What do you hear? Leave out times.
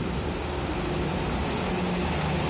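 Diesel train running slowly past.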